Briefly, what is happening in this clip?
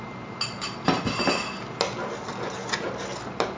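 A metal spoon stirring thick white sauce in a coated cooking pot, scraping and clinking against the pot in irregular strokes.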